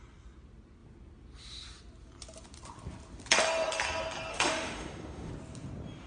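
A stainless steel dog bowl dropped by a pug onto a wooden floor: a sudden metallic clang about three and a half seconds in and a second about a second later, each ringing and slowly fading.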